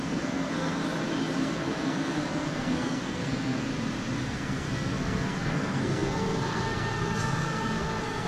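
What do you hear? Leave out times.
Steady background din of a large indoor shopping arcade: crowd murmur and ventilation hum blended into one even noise, with faint indistinct voices now and then.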